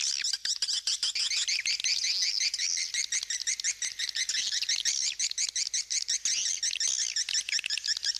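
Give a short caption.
Swiftlet calling sound, the lure call played to draw swiftlets into a swiftlet house: dense, rapid, high twittering chirps.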